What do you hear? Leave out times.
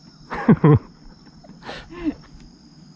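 Insects trilling steadily in a high, even tone.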